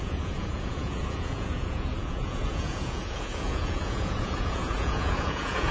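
Heavy trucks passing close by on the road: a steady low engine and tyre rumble mixed with road noise, growing louder near the end.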